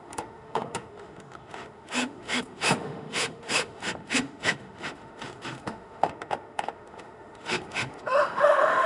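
Irregular sharp clicks and taps of metal hardware being handled, then, a little before the end, a Ryobi cordless drill starts and runs steadily as it drives a screw into a metal hasp latch.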